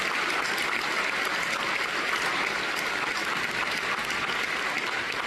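Theatre audience applauding, dense steady clapping from a full house.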